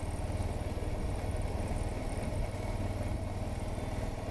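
Voge 650DS motorcycle's parallel-twin engine running steadily under way, with a deep even rumble and no change in pace, heard from the bike's onboard camera.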